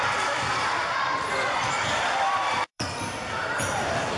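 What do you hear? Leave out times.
Basketball bouncing on a wooden sports-hall floor amid spectators' chatter and calls, echoing in the large hall.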